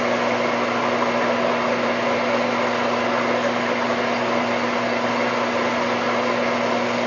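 Black and Decker portable top-load washing machine filling at the start of its wash cycle: a steady stream of water pouring into the tub onto the clothes, with a steady hum under it.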